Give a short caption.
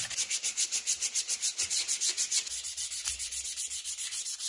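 Sandpaper rubbing a thin brass strip in rapid, even back-and-forth strokes.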